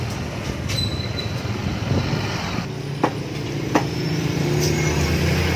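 Steady low rumble of street traffic and running vehicle engines, with a few sharp clicks and knocks.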